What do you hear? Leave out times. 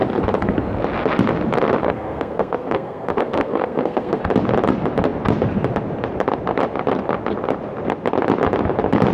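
Aerial fireworks display: a dense, unbroken barrage of shell bursts and crackling bangs.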